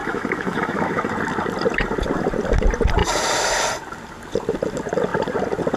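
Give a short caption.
A scuba diver breathing through a regulator underwater.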